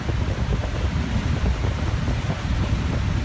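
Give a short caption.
Steady engine and propeller drone of a small propeller plane in the climb, mixed with rushing wind noise, heard from inside the cabin.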